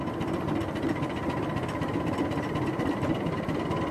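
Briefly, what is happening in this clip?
Ride-on miniature garden railway locomotive running steadily along the track, heard from on board: a fast, even, engine-like chugging with a faint steady whine.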